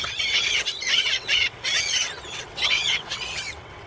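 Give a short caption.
A flock of gulls calling over and over: many short, overlapping squawks, some of them rising and falling, as the birds wheel and dive to feed on a ball of bait fish.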